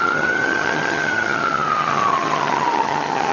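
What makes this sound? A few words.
siren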